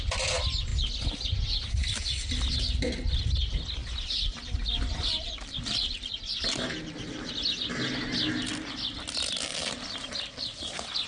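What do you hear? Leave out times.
Stones knocking and scraping together and woven plastic sacks rustling as stones are packed into sacks by hand, with a few sharper knocks. Birds chirping over it.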